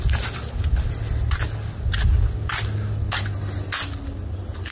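Footsteps on a paved path: faint, sharp scuffs about every half second to second, over a low rumble of handling noise.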